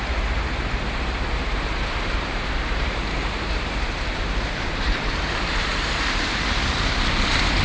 宜蘭市小東里, Yilan County - Heavy rain
Traffic Sound, Next to the railway, Heavy rain, Trains traveling through
Sony PCM D50+ Soundman OKM II